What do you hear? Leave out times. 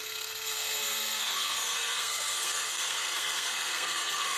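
Small electric abrasive cut-off saw cutting a metal bar.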